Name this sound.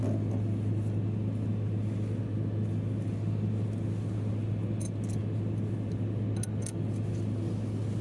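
caliper spreader tool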